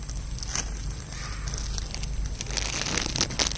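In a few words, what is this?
dry leaves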